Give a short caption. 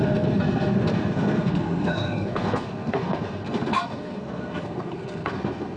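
Blackpool 619 heritage electric tram approaching and passing close by: a rumble of steel wheels on the rails that grows louder, with a steady hum.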